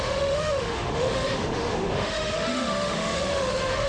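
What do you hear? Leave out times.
FPV racing quadcopter's motors whining, their pitch rising and falling with the throttle.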